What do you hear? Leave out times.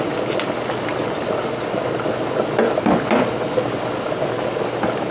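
Coconut milk pouring and dribbling through a small wire strainer into a pot of curry, a steady liquid sound.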